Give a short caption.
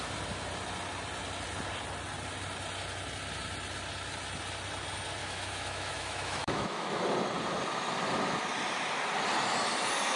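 Semi-truck diesel engines running as the big rigs drive slowly by.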